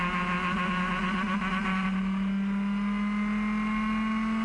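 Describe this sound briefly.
Racing kart's engine heard onboard at high revs, its pitch climbing gradually on the straights and dropping back several times for corners over about half a minute of lapping.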